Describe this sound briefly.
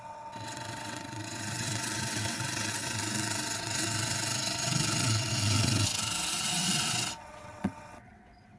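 Turning tool cutting a spinning padauk blank on a wood lathe.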